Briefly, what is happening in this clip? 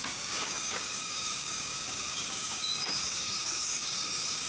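Woodland ambience: birds chirping and trilling on and off, with a few sharp knocks.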